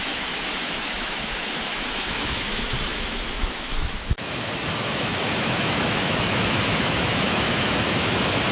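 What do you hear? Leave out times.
Steady rush of water pouring down a tiered cascade waterfall.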